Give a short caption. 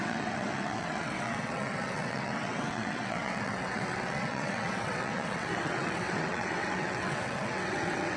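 Harbor Freight propane flamethrower torch burning with a steady, loud jet of flame as it sears steaks on a grill grate.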